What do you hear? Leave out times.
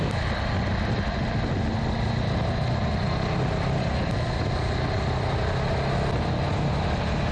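Sport motorcycle engine running steadily at road speed.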